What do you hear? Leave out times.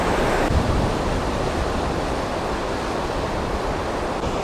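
Ocean surf washing onto a beach, with wind rumbling on the microphone. The sound changes abruptly a few times, growing quieter after the last change.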